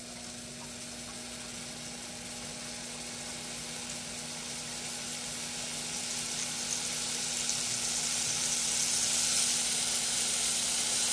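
Tri-tip roast searing in a hot pan: fat and juices sizzling steadily, growing louder through the second half, over a steady low hum.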